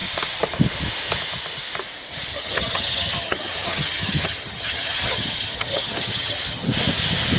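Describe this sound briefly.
Narrow-gauge steam locomotive.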